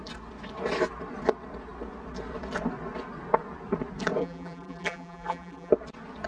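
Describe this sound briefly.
Close-miked eating of soft chocolate cream cake from a spoon.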